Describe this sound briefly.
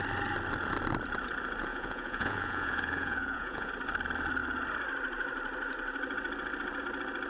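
Honda XR 150L motorcycle's single-cylinder four-stroke engine running as the bike is ridden along a gravel road, its pitch rising and falling gently.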